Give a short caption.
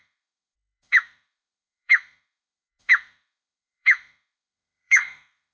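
Grey francolin calling.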